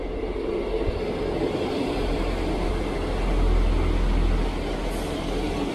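ScotRail Class 158 diesel multiple unit running into the platform, a steady rumble of engine and wheels on rail that grows louder to a peak about halfway through, then eases.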